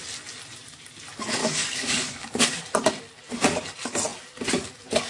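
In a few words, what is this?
spatula stirring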